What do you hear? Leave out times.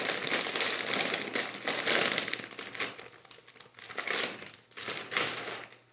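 A bag of Doritos 3D Crunch chips crinkling as it is handled and pulled open.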